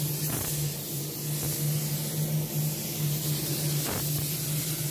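Compressed-air paint spray gun hissing steadily as it lays a wet coat of clear coat on a car's bodywork, over a steady low hum.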